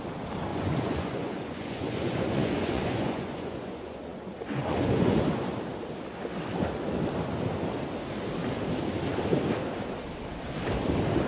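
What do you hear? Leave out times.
Wind gusting across the microphone over surf breaking on a beach.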